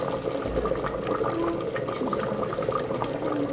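Goat curry boiling in an open aluminium pressure cooker: steady bubbling with many small pops.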